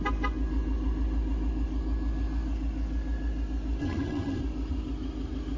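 Ford Mustang Shelby GT350's 5.2-litre flat-plane-crank V8 idling steadily, an even low rumble with a regular pulse.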